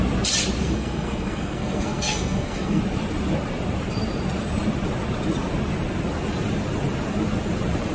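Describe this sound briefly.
Stack-type flexo printing press running steadily: an even mechanical noise from the turning print rollers and paper web drive.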